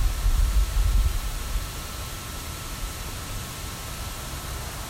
Soundscapes > Nature
Great horn owl, barn owl and hot tub 09/22/2021
Great horn owl, barn owl and hot tub sound
hot-tub-hum, barn-owl, great-horn-own